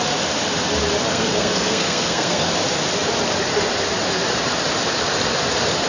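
Heavy rain falling on flooded street water: a steady, even hiss.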